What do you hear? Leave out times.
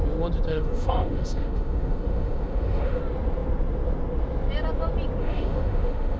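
Steady road noise from a car driving at highway speed, heard from inside the cabin: a constant low rumble of engine and tyres with a steady hum. Snatches of faint voices come and go over it.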